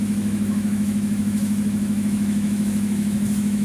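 Wooden passenger boat's engine idling, a steady low hum with an even pulse.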